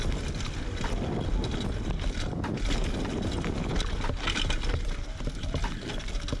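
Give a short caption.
Fuji Addy One.5 mountain bike running fast down a rough dirt trail: a steady wind rumble on the microphone with the tyres rolling over dirt and stones, and the chain and frame clattering and clicking over the bumps.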